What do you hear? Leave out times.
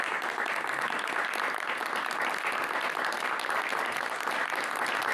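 Audience applauding steadily: dense, continuous clapping that keeps an even level.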